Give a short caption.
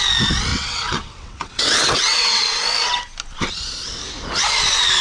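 Redcat Valkyrie MT RC monster truck's electric motor and drivetrain whining, the pitch rising and falling with the throttle, in short clips that cut off abruptly one after another.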